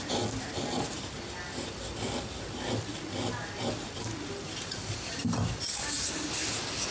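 A hand carving chisel paring thin shavings from a wooden butterfly wing: a run of short, scratchy cutting strokes, several a second. About five and a half seconds in there is a soft knock, followed by brighter strokes as the hand moves over the carving.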